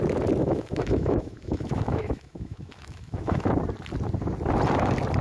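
Wind buffeting the microphone: a low, noisy rush that swells and drops away in several gusts.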